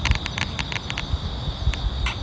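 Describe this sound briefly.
A steady chorus of crickets chirping in a continuous high band.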